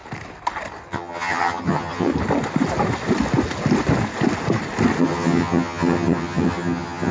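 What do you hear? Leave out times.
A horse's hooves splashing through shallow creek water at a steady gait.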